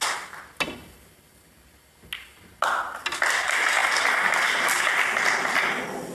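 Snooker balls clicking: the cue strikes the cue ball, then the cue ball strikes another ball about half a second later, with a fainter click a second and a half after that. From about two and a half seconds in, the arena audience breaks into applause and noise, reacting to a good escape hit whose cue ball goes in-off.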